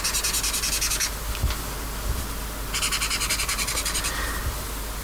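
Alcohol marker nib rubbing across sketchbook paper in rapid short strokes as colour is laid down. It comes in two soft spells with a pause of about a second and a half between them.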